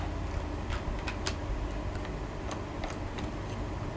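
Scattered light clicks and taps, irregular, from small makeup containers and tools being handled on a table, over a faint low hum.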